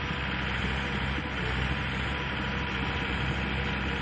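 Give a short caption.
ALLTRACK rubber-tracked carrier's engine and tracks running over snow.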